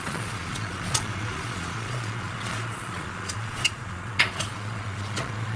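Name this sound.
carburetor choke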